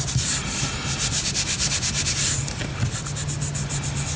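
Fingers rubbing quickly back and forth over a paper sticker on a planner page, pressing it flat. The strokes are soft and scratchy, about ten a second; they pause about two and a half seconds in and start again near the end.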